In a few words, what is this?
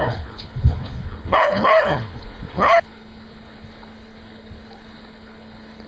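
dog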